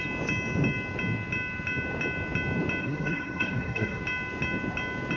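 Railroad warning bell ringing rapidly, about three strikes a second, as a SunRail commuter train approaches, over a low rumbling noise.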